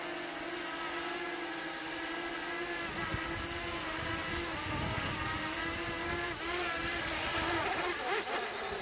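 Parrot Anafi quadcopter's propellers and motors whining steadily as it hovers low and descends to land, several pitched tones held together; the sound wavers near the end and cuts off as the drone settles on its landing pad and the motors stop.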